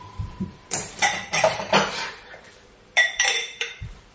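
Dishes and metal kitchenware clinking and clattering in two short runs of sharp, ringing clinks, about a second in and again near the end.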